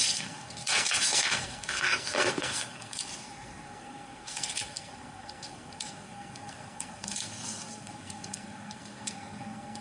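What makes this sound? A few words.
pen on paper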